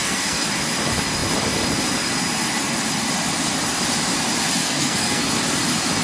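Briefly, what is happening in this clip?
F/A-18 Super Hornet jet engines running on a carrier flight deck, a steady jet noise with a high turbine whine.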